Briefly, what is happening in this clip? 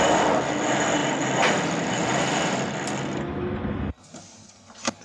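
Red in-mast mainsail furling line being hauled around a sheet winch: the winch's pawls click and the line rasps as the mainsail rolls into the mast.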